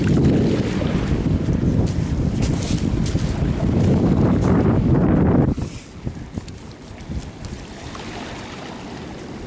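Wind buffeting the microphone in a loud low rumble, over small waves washing on a sandy shore; the wind noise drops away suddenly about six seconds in, leaving the quieter wash of water and a few light clicks.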